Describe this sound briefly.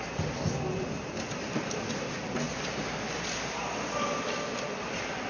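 Youth ice hockey play in an indoor ice rink: skates scraping the ice and sticks and puck knocking and thumping, with indistinct voices of players and spectators echoing in the hall.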